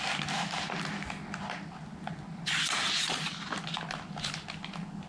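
Paper page of a picture book being turned by hand, soft rustling with a louder swish about halfway through.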